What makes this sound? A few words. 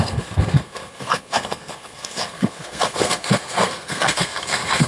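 footsteps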